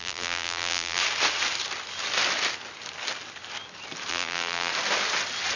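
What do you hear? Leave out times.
A large sheet of clear plastic sheeting crinkling and rustling in repeated swells as it is lifted, dragged and folded in, with dry arugula seed pods and chaff lying on it.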